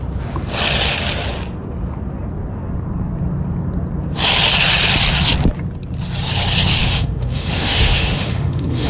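Spinning rod and reel handled right at the camera while a small fish is reeled in: several bursts of scraping and rubbing, the loudest just before a single sharp knock about five and a half seconds in.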